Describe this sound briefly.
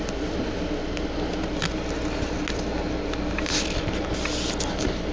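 Trading card being handled between the fingers.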